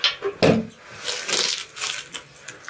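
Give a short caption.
Groceries being handled on a table: rustling of packaging and several sharp knocks.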